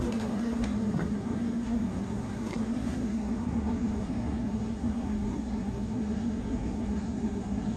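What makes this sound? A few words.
machine hum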